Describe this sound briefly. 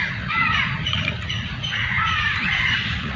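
Crows cawing.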